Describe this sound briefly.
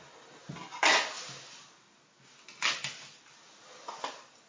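Clear plastic plates being rocked side to side and pulled off a poster board held with ghost tape.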